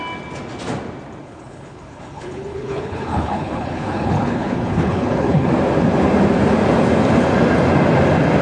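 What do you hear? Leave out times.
Berlin U-Bahn class D ('Dora') subway train running through an underground station.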